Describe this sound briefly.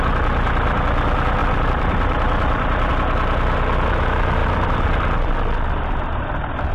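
Diesel engine of a Ford 2000 tractor running steadily.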